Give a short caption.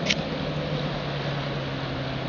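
Jasper 4.3-litre marine engine in a runabout, running at speed as a low steady hum that fades away as the boat pulls off, under a haze of wind and water noise.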